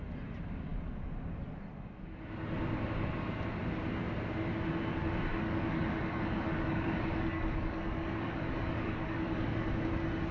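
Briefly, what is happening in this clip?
Twin-engine jet airliner's engines running as it moves along the runway.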